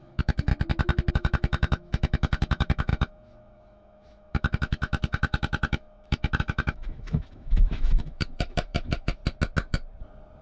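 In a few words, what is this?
wire brush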